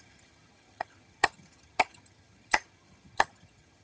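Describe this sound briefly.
A block of home-frozen ice being broken into pieces by sharp knocks from a small brass tool.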